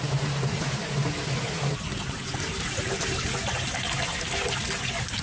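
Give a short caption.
Muddy floodwater running and splashing at a street drain grate as leaves and debris are cleared from it by hand.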